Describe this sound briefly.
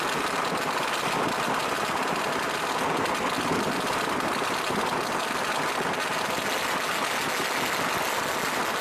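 Fireworks and firecrackers going off all across a city, far and near, merging into one steady, unbroken wash of crackling noise rather than separate bangs.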